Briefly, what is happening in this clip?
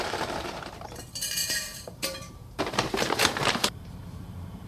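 Potting mix being scooped, poured and stirred by hand.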